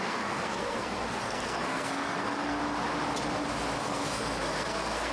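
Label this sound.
traffic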